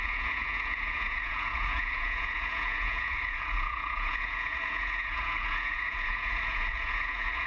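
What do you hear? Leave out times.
Triumph Tiger Explorer's three-cylinder engine droning steadily as the bike rides a rough gravel track, heard from a camera low on the front fork with wind buffeting the microphone.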